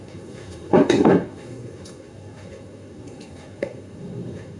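A small glass bowl set down on the table: two loud knocks in quick succession about a second in. A single lighter click follows a little before four seconds.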